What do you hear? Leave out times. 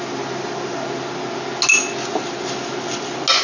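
Kitchen utensils clinking and tapping against a glass mixing bowl of grated zucchini.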